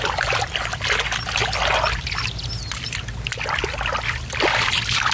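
Shallow muddy water sloshing and splashing as bare feet and hands wade and work through it, with irregular small splashes and trickles.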